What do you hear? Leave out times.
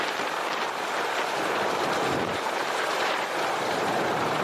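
Marine Corps CH-53 heavy-lift helicopter running on the ground, its rotor and turbine noise loud and steady.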